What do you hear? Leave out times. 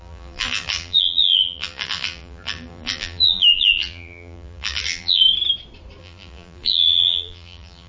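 White-rumped shama (murai batu) singing loud bursts of varied, fast-gliding whistled phrases with sharp clicks between them, separated by short pauses.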